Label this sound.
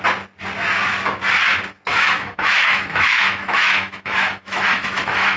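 wallpaper smoothing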